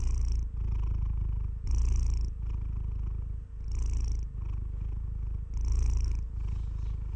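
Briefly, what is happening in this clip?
A sleeping domestic cat purring close to the microphone.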